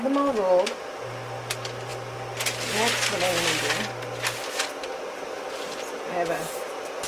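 Indistinct low voice in short snatches, over a steady low hum lasting about three seconds, with a brief rustling scrape in the middle as wax candles and paper are handled on a workbench.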